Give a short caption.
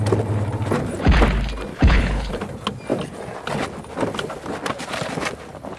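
Citroën 2CV6's small flat-twin engine running steadily.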